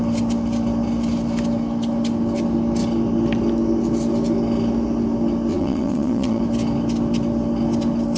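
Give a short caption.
Small knife peeling a raw potato by hand: faint scraping and scattered light clicks.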